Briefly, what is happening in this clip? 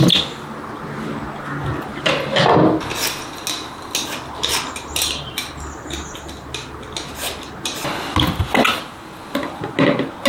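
Raw beetroot being peeled by hand with a blade.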